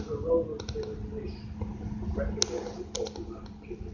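A few faint, sharp clicks at uneven intervals, the sharpest a little past halfway, over a low steady hum.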